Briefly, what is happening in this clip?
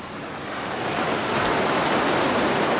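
Ocean surf on a beach.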